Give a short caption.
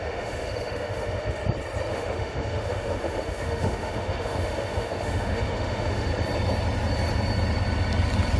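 Korail diesel locomotive hauling a train of oil tank wagons: its engine's deep rumble grows steadily louder as it comes closer.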